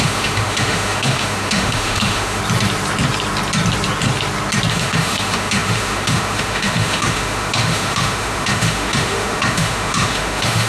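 Wicked Edge guided sharpener's paddles stroking the clamped blade of a Hogue EX-03 knife, alternating sides, with a sharp click at each stroke at an uneven two to three a second.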